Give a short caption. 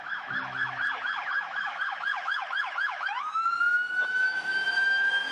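Police car siren on the move.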